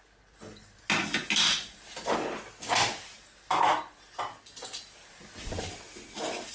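Small hard plastic parts handled and knocked on a hard tabletop: a run of irregular clicks and light clatter starting about a second in, growing fainter near the end.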